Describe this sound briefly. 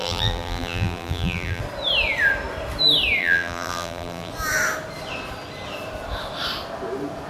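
Southern hill myna calling: loud whistles that slide steeply down in pitch.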